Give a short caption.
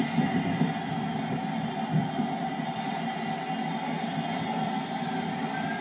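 Stationary steam tank locomotive in steam.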